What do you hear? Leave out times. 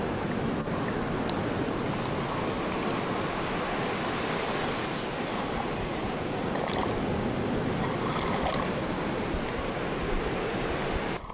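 Sea waves washing steadily.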